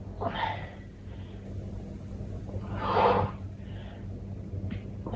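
A woman's breathing during push-ups: three quiet, hissy breaths about two and a half seconds apart.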